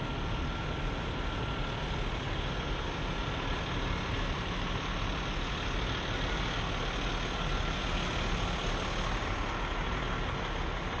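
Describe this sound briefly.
Steady rumble of idling diesel semi trucks.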